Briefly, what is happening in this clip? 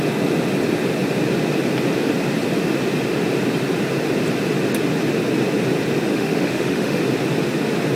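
Steady cabin noise of a jet airliner in flight: the engines and the air rushing past the fuselage, heard from inside the cabin as an even, deep noise that does not change.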